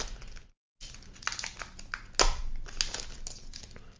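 Crinkling and rustling of foil card-pack wrappers and plastic as trading cards are handled, with scattered small crackles and clicks. It drops out to silence briefly just under a second in.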